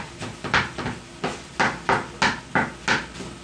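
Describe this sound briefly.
Cooking utensils knocking and scraping against frying pans and a bowl while kimchi fried rice is stir-fried.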